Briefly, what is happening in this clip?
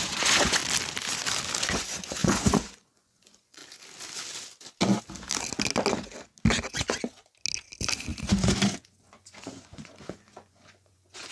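Thin plastic packaging crinkling and rustling in irregular bursts as it is handled and pulled open, with short quiet pauses between.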